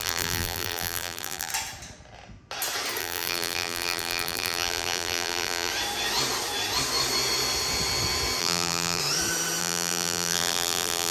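DeWalt 60V FlexVolt brushless string trimmer running without load. It gives a short burst that cuts off, then a longer run whose whine climbs in distinct steps as the variable-speed trigger is pulled further. Near the end the trigger is released and the head spins down.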